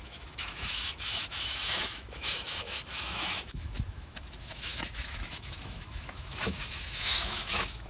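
A spectacle-cleaning wipe soaked in alcohol rubbed over the sanded canoe hull, a papery scrubbing in uneven strokes, cleaning off grease before the adhesive goes on.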